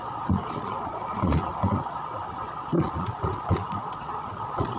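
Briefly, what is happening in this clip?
Steady chirring of crickets in the background, with scattered soft taps and clicks from hand embroidery: the needle and thread working through taut silk fabric.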